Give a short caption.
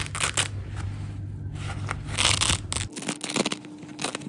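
Microfibre pads being handled and ripped off the hook-and-loop strips of a spray mop head. The rasping tears come in bursts.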